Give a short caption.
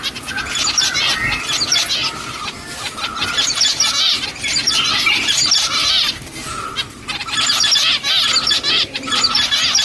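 A flock of zebra finches calling: many short, overlapping chirps and nasal beeps, coming in bursts that rise and fall.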